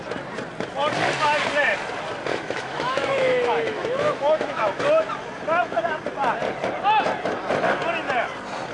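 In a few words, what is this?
motorcycle engine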